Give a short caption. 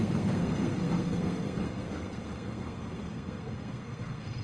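Yellow GAF 100 track-maintenance railcar passing on the rails. Its wheels squeal with a steady high whine as it approaches.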